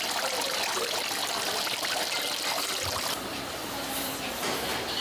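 Water from a tiered shell-bowl courtyard fountain splashing and trickling into its basin. It cuts off abruptly about three seconds in, leaving quieter background.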